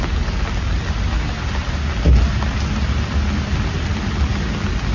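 Steady rain falling on floodwater, a constant hiss over a low rumble, with one dull thump about two seconds in.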